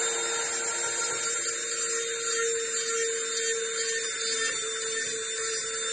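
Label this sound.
rotary tool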